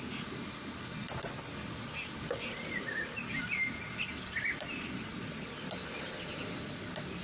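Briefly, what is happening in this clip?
Insects chirring steadily in one continuous high band.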